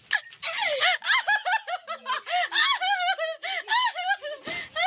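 High-pitched laughter, in many quick rising-and-falling bursts one after another.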